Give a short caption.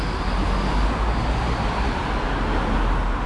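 Steady urban road-traffic noise from passing vehicles, an even wash of sound with a strong low rumble.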